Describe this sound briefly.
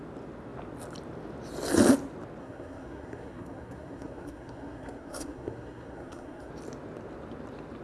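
Konjac noodles in spicy mala-tang broth being slurped up from a cup.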